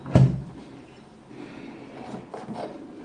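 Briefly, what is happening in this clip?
Scattered clicks and knocks of a plastic solar charge controller case and its metal heat sink being handled and set down, with a screwdriver in hand.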